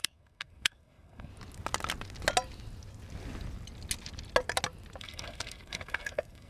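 Scattered clinks, knocks and scrapes of a frying pan and a camping gas canister being handled and set down on shingle pebbles, with a brief lull about half a second in.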